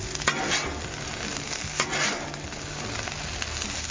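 Hash browns and sausage sizzling on a hot Blackstone flat-top griddle, with a metal spatula scraping across the steel plate a few times as the potatoes are turned, the clearest scrapes about half a second in and about two seconds in.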